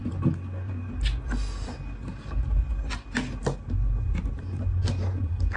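Metal spoon scraping and tapping on a plate in scattered sharp clicks, over a low steady hum.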